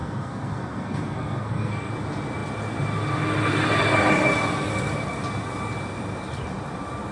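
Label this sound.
vehicle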